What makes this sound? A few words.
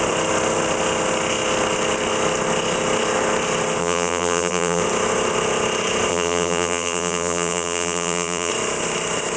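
milling machine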